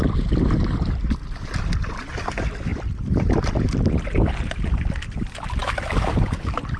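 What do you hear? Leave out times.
Wind buffeting the microphone in a steady low rumble, with a scatter of small crunches and knocks from footsteps on oyster-crusted rocks.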